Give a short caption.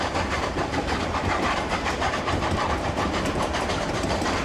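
Narrow-gauge freight train rolling, heard from an open car: a steady loud rumble with continuous clatter of steel wheels over the rail joints and the cars rattling.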